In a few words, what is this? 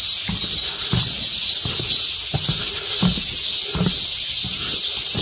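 footsteps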